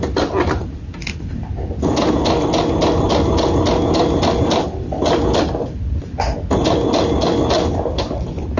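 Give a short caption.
Electric sewing machine stitching a seam through layered fabric.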